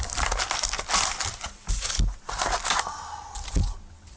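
Hands handling a cardboard trading-card hobby box and its foil-wrapped card packs: rustling and crinkling, with several dull knocks as the packs are set down in stacks on a wooden table.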